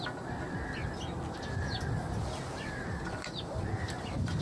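Birds chirping in repeated short calls, with a single sharp click about three and a half seconds in and a dull knock near the end from handling the angle grinder's gearbox parts.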